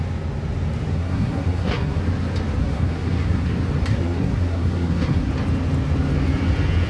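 Grain dryer fan running: a loud, steady drone with a deep hum underneath and a few faint clicks.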